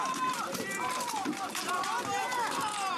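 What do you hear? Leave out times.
Rapid, irregular sharp cracks of rattan weapons striking wooden shields and helmets in a close melee, over men shouting.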